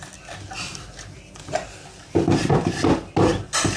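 Plastic toy iron knocking and rubbing on a plastic toy ironing board: several quick knocks, starting about halfway in.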